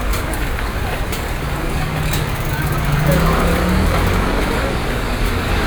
Liaoning St., Taipei City - Walking in the streets
Traffic Sound, Footsteps sound, Walking in the streets, Various shops sound
Taipei City, Taiwan, 2 May